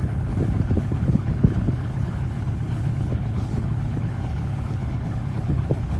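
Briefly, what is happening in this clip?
Small boat's outboard motor idling with a steady low hum.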